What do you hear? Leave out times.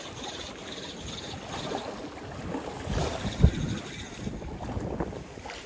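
Sea water washing and splashing against a concrete block breakwater, with wind buffeting the microphone.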